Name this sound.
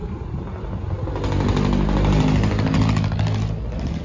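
motorcycle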